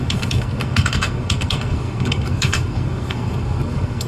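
Computer keyboard keystrokes and mouse clicks: an irregular run of quick clicks over the first three seconds, then a pause and two more clicks near the end.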